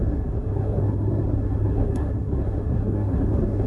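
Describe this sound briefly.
Steady low rumble of a news helicopter's engine and rotor heard inside the cabin.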